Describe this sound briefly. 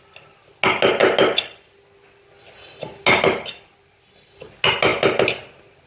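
Wood-carving chisel being struck with a mallet as it cuts into a carved wooden relief panel: short runs of quick, sharp, clinking taps, about a dozen runs with brief pauses between them.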